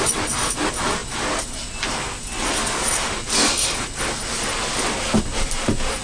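Scrubbing at a stain in a carpet: irregular rubbing strokes, with two knocks about five and five and a half seconds in.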